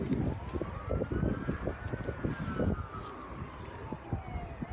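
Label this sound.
siren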